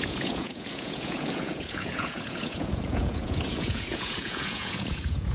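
Water being poured from a bucket over a large common carp lying in a water-filled carp cradle, splashing and trickling steadily.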